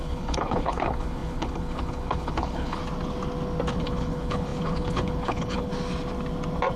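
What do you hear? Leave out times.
Plastic centre dash trim panel being handled and worked loose.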